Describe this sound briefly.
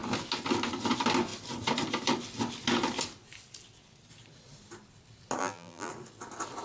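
Phillips screwdriver backing out motherboard mounting screws in a steel PC case: rapid small clicks and rattles of the bit and screws, in several bursts with short pauses between.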